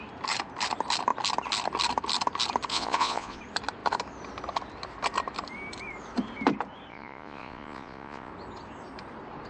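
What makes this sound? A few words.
ratchet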